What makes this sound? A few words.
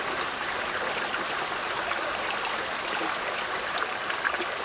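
stream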